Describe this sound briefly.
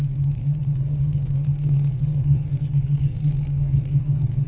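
Steady low rumble of a car driving over slushy pavement, heard from inside the cabin: engine and tyre noise.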